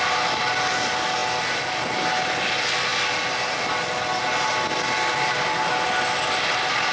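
U.S. Coast Guard MH-65D Dolphin helicopter running on the ground with its rotor turning: a steady whine from its twin turboshaft engines over a steady rush of noise.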